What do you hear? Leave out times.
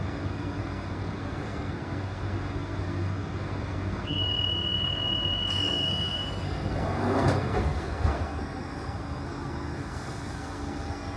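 London Underground 1992 tube stock train.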